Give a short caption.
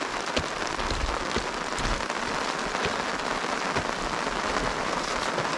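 Rain falling on a tarp shelter overhead.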